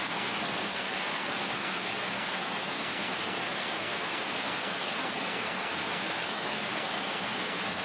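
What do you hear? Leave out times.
Steady rush of runoff from a heavy downpour cascading down concrete steps and flowing across a flooded floor.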